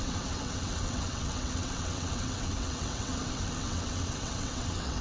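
Hot air rework station blowing a steady hiss of hot air over the board while the solder balls under the integrated BGA RAM chips are being reflowed.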